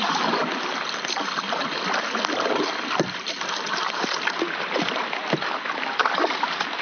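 Double-bladed paddles of a tandem sea kayak dipping and pulling through the water, splashing and dripping off the blades with each stroke, over the patter of light rain on the water.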